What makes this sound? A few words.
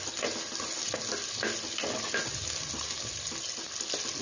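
frying onions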